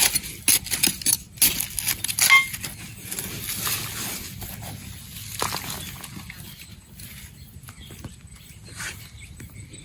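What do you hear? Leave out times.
A small hand digging tool chopping and scraping in stony soil around a tree stump's roots.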